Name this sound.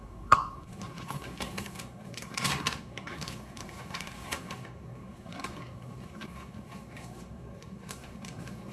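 frying egg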